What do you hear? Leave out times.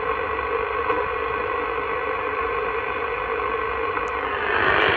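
CB transceiver in upper sideband on 27.595 MHz, its speaker putting out a steady hiss of band noise with faint steady tones through it and no voice answering the call.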